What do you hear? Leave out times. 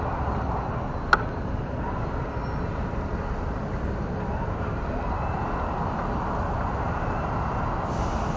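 Onboard sound of a Tamiya Toyota Land Cruiser 40 radio-controlled car driving over tiled pavement: a steady noise from its electric drivetrain and wheels, mixed with city traffic.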